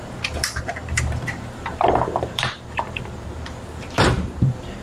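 Clear plastic compartment organizer box being handled and closed: a series of light plastic clicks and knocks, the sharpest about four seconds in.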